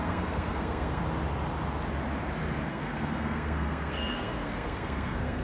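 Steady city street noise: a constant rumble of road traffic.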